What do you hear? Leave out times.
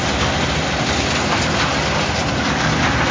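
Doppstadt SM-620-K Plus trommel screen running steadily, its engine droning under the churn of the rotating screening drum, with a faint scattered clatter of stones coming off the conveyor.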